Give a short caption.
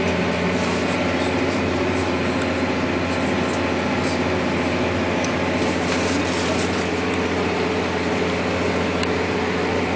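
Massey Ferguson 8480 tractor's diesel engine running steadily under load, heard from inside the cab while it pulls a power harrow and seed drill.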